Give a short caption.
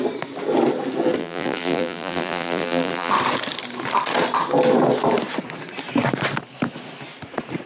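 Crinkling and crackling of a Ritz cracker box and its wrapper being handled and opened, with many sharp, irregular clicks.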